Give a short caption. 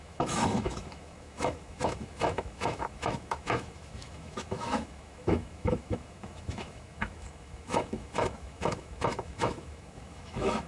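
Cleaver chopping vegetables on a wooden cutting board: a long, irregular series of sharp knocks of the blade on the wood, often in quick runs, with short pauses between them.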